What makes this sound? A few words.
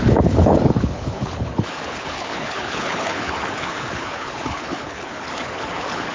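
sea waves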